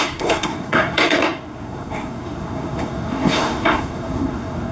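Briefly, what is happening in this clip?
Hand-sanding the flattened end of a half-inch copper pipe with an abrasive, smoothing the edges and burrs off the metal.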